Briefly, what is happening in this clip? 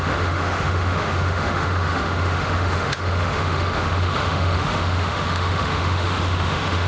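Ship's machinery running steadily during a cargo-net hoist: a low, pulsing engine drone under a higher whine.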